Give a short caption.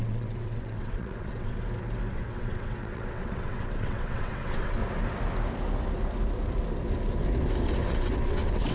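Wind buffeting a helmet or handlebar action camera's microphone, with tyre and road noise from a bicycle in motion.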